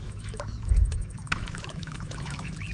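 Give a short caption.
Irregular light clicks and taps over a steady low rumble.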